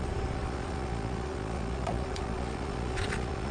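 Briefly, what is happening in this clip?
Tractor engine idling steadily, with a few sharp metallic clicks and clanks as hydraulic hoses and couplers are handled at the auger cart hitch.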